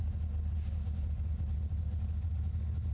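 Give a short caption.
Several diesel-electric freight locomotives running as they pull past, a steady deep engine rumble.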